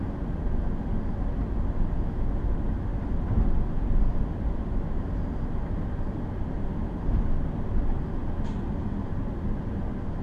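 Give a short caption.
City bus running, heard from inside at the driver's seat: a steady low rumble of engine and road noise.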